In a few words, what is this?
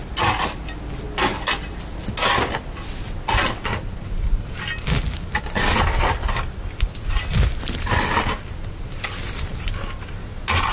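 shovel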